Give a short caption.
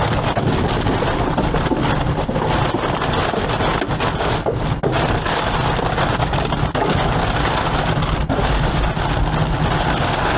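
Black plastic trash bags rustling and crinkling continuously as they are handled and dug through, with scattered crackles and scrapes of trash shifting, over a steady low hum.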